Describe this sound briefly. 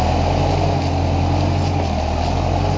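International Harvester W-4 tractor's four-cylinder engine running steadily under load as it skids a log along the ground.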